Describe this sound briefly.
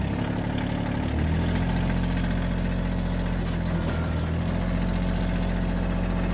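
Compact tractor engine starting on the key and running.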